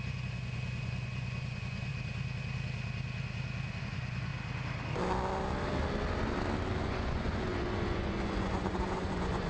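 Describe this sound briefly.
Yamaha R1 (2009, crossplane-crank inline-four) motorcycle engine accelerating, its note climbing in long pulls.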